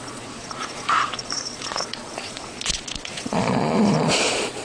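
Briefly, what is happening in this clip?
A baby mouthing and sucking on her fist and the cuff of her knit sweater, with small wet clicks of the mouth.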